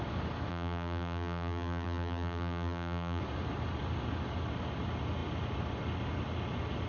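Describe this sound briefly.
Steady low rumble of an idling truck engine.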